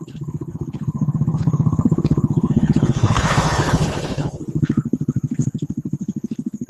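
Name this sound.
motorcycle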